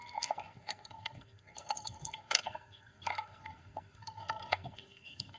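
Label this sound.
metal plate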